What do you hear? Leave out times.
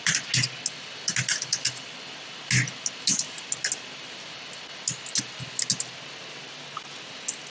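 Typing on a computer keyboard.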